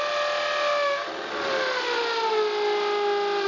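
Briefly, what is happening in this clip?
Electric hand drill boring into a brick step under a staircase. Its motor whine rises and sags in pitch as the bit bites.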